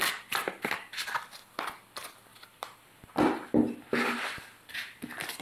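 A deck of oracle cards being shuffled by hand: a string of quick, irregular soft slaps and clicks as cards drop from one hand onto the other, with cards then set down on a cloth-covered table near the end.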